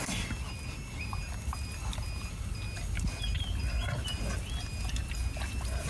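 A young rhino snuffling and mouthing at a dog's coat as it grooms it: a few short breathy puffs and soft clicks, faint overall.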